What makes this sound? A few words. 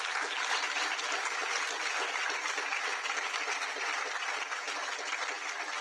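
applause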